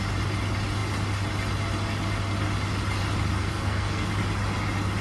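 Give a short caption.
A steady low hum over an even background hiss, unchanging throughout, with no distinct events.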